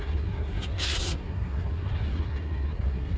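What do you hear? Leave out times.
Outdoor ambience: a few faint bird chirps over a steady low rumble.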